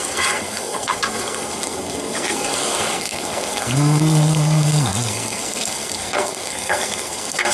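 Bacon, sausages and pancakes sizzling on a Blackstone flat-top griddle, with scattered clicks and scrapes of a metal spatula on the steel cooktop as the food is moved and turned. About four seconds in, a low held tone lasts a little over a second above the sizzle.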